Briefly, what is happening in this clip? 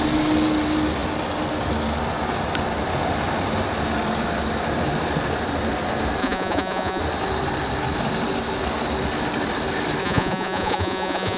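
Model train running on layout track: a steady rolling noise of the wheels and the locomotives' motors.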